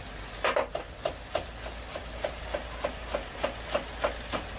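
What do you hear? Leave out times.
Knife chopping tomato and vegetables on a cutting board: scattered sharp knocks with runs of light quick taps between them.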